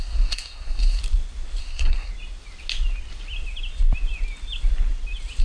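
Footsteps swishing and crunching through grass and brush, with wind rumbling on the microphone. Around the middle, a bird chirps a quick run of short notes.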